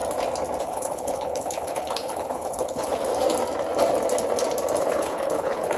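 Water pouring and dripping out of the 2012 Scion xD's AC evaporator condensation drain and splashing into a drain pan below, with a steady hum running underneath. The water had backed up in the dash because the drain was plugged, the cause of the sloshing noise and the vapor from the vents.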